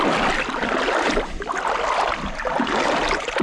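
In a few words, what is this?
kayak paddle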